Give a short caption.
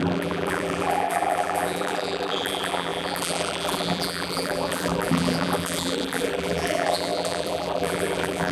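Table tennis balls being struck back and forth in rallies: a steady scatter of short, high, pinging ticks of ball on bat and table from this and neighbouring tables. This plays under a murmur of voices in a large hall.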